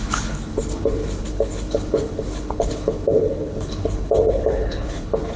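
Marker pen writing a word on a whiteboard: a quiet run of short squeaks and taps, one stroke after another.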